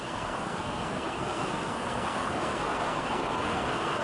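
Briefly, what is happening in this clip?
Steady rush of air over the onboard camera of an RC model glider in flight.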